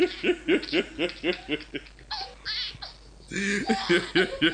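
A man laughing hard in rapid, rhythmic 'ha-ha-ha' pulses, about four to five a second. Around the middle the run breaks into squeaky, high-pitched gasps, then the rapid laughter picks up again.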